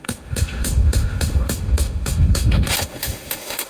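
Hammer driving a tent peg into gravel ground, sharp blows repeating evenly about three to four times a second. Wind rumbles on the microphone under the blows.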